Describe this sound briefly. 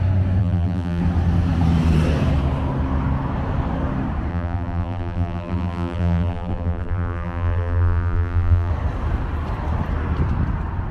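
Road traffic on a multi-lane boulevard: cars driving past with a steady low rumble that swells and fades.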